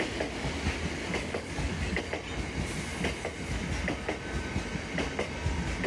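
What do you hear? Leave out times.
Freight train of Drax biomass hopper wagons rolling past, with a steady rumble and a running clickety-clack as the wagon wheels cross rail joints.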